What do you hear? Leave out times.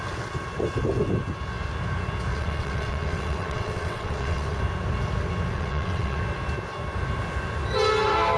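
Norfolk Southern diesel freight locomotive sounding its multi-note air horn.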